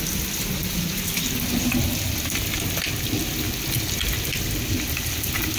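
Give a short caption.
Steady rain falling on a concrete rooftop, a continuous hiss over a low rumble.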